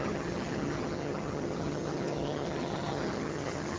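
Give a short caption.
Ocean surf breaking and foamy water washing through the shallows, with wind buffeting the microphone.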